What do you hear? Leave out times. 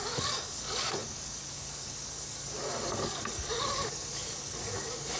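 Redcat Gen8 RC scale rock crawler's electric drivetrain whirring in short, faint bursts as it inches over rocks.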